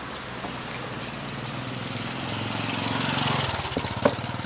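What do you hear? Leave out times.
Street traffic.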